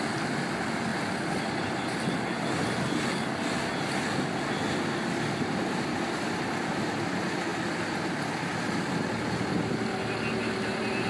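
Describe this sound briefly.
Water taxi's motorboat engine running steadily under a rush of water.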